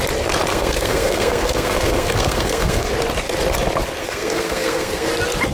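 Mountain bike rolling over a dirt and gravel trail: tyres crunching and the bike rattling over bumps in frequent clicks, with a steady hum and wind rumble on the microphone. A sharp knock comes a little under three and a half seconds in.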